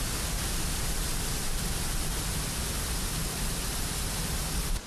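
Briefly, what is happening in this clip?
Small waterfall cascading over mossy rocks.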